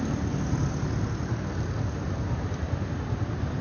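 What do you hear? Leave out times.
Vehicle engine running slowly or idling, heard from inside the cab, with road traffic passing.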